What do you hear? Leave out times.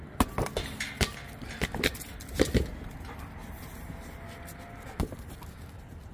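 Dogs panting during rough play.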